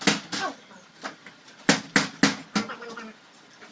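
Sharp knocks from a screen door frame being pushed and tapped into a doorway: three quick knocks at the start, then four more about two seconds in.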